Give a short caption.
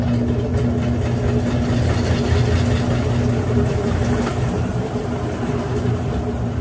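Consul Facilite 10 kg top-loading washing machine, freshly rebuilt mechanically, running with its basket spinning the wet load: a steady motor and transmission hum.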